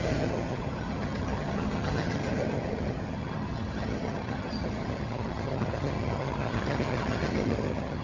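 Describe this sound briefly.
Freight train cars rolling past close by, a steady rumble with the steel wheels clicking over the rail joints.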